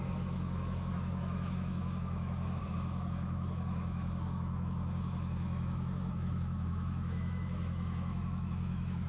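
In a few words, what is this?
car engine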